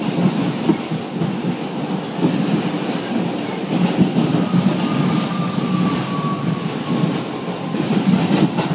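New York City subway train running, heard from inside the car: a steady rumble and clatter of wheels on the rails, with a faint high whine that slowly falls in pitch through the middle.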